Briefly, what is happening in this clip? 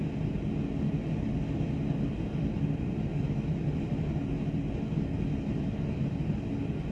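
A steady low background rumble with a faint hum in it, even throughout, with no distinct sounds standing out.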